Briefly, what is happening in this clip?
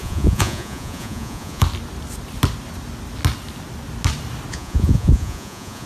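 A basketball bouncing on an outdoor court.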